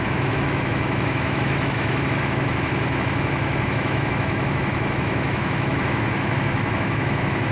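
Fire truck's engine running steadily while driving, heard from inside the cab: an even low hum with road noise.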